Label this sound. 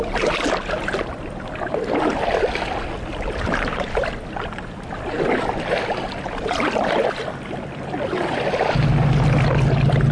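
paddle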